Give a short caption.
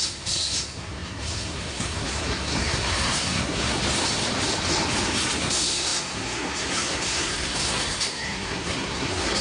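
Freight cars rolling past on steel wheels: a steady clattering rumble from the wheels on the rail.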